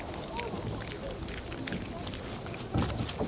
Võnnu Parish, Tartu County, Estonia - Animal farm, small pigs
visiting the animal farm with the kids
Mäksa vald, Tartu maakond, Eesti, 31 May 2013, ~12:00